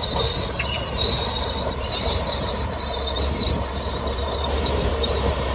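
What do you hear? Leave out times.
Caterpillar D3K2 crawler dozer working under load: its diesel engine runs steadily while the steel tracks squeal and clank as it pushes earth and rock with the blade.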